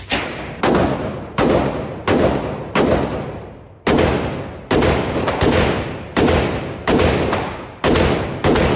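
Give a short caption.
Rapid fire from a gun fitted with a binary trigger.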